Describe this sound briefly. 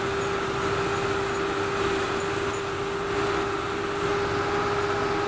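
Engine and road noise heard from inside a moving bus.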